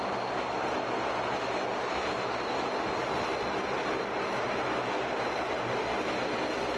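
Airliner turbofan jet engines running at close range: a steady, loud rush with a thin high whine.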